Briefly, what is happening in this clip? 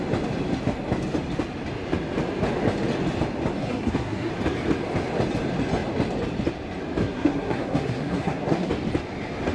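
Passenger coaches of a Russian Railways train rolling past, the wheels clattering over the rail joints in a steady clickety-clack.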